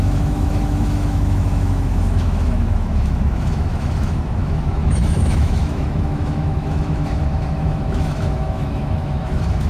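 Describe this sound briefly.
Alexander Dennis Enviro350H bus engine and drivetrain running under way, heard from inside the cabin: a steady low rumble with a whine that rises and falls as the bus gathers and loses speed. The engine is one the uploader calls unhealthy.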